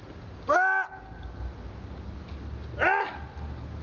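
A man grunting with effort as he strains through the last push-ups of a long set: two short voiced grunts, about a second in and again about three seconds in, over a steady low rumble.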